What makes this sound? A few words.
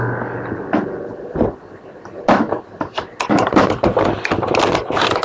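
clicking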